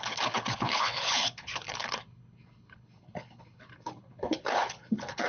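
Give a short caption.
Gloved hands unwrapping and opening a 2020 Panini Mosaic football blaster box: crinkling cellophane and handled cardboard in short rustles and clicks.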